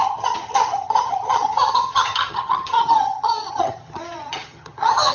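A baby laughing in a long run of short, high-pitched laughs and squeals.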